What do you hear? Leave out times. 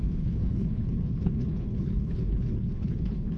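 Semi-truck cab at highway speed: a steady low drone of engine and road noise, with a faint steady hum on top.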